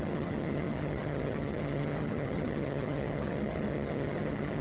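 Steady rushing noise of high brown river water spilling over a low-head dam and churning into whitewater below the spillway.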